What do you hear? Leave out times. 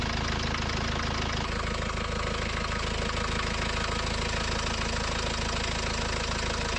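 Renault Master's four-cylinder diesel engine idling steadily while its injectors are being tested with a back-leak vial kit.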